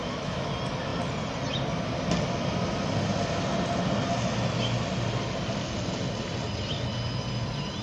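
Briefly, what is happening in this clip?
An Alstom Citadis X05 tram going by at low speed.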